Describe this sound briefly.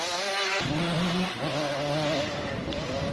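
Motocross bikes' engines revving hard as they pass, the pitch climbing and dropping again and again with throttle and gear changes, in three loud passes.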